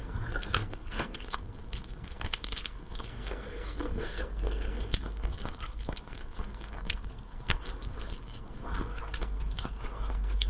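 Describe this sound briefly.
Close-up eating sounds of whole cooked crayfish being pulled apart and eaten: shells cracking and crunching, with chewing and mouth noises, as many short sharp clicks and crackles.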